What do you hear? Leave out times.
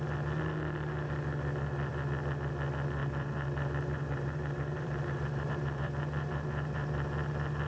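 Quadcopter drone's motors and propellers humming steadily in flight, picked up by its own onboard camera.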